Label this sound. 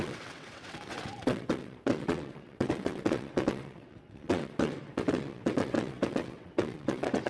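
fireworks cake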